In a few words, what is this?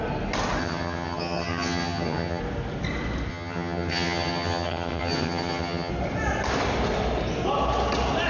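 badminton racket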